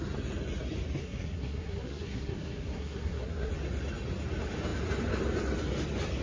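Freight train's boxcars rolling past close by: a steady rumble of steel wheels on the rails.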